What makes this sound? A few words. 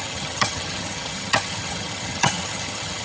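chopping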